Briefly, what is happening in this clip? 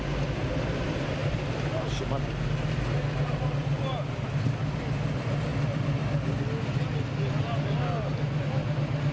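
A car engine idling steadily, a constant low hum throughout, with indistinct chatter from people around it.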